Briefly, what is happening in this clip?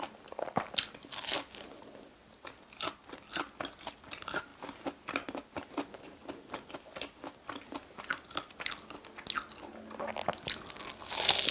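Close-miked crunching and chewing of a fried potato-cube-crusted mozzarella corn dog, a steady crackle of crisp crust.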